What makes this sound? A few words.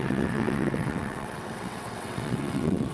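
snowmobile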